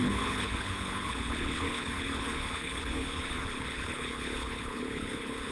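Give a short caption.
Dirt bike engine running and revving up and down as it is ridden over a rough forest track, heard from the rider's helmet.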